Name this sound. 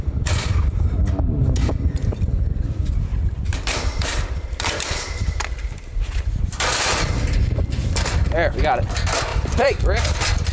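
rumble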